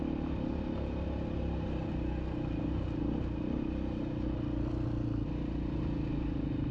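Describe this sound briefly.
Dirt bike engine running steadily while being ridden along a trail.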